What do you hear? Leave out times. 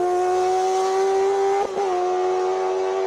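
Suzuki GSX-R 1000 inline-four motorcycle engine in a small Zastava 750 race car, revving high and hard, its pitch climbing through the gears and dipping and wobbling as it lifts and shifts down for corners.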